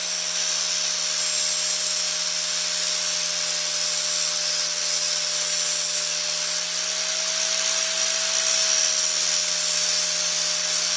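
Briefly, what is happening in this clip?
Angle grinder with a flap sanding disc running steadily with a constant whine, grinding down the edge of a painted metal motorcycle chain guard with a harsh sanding hiss.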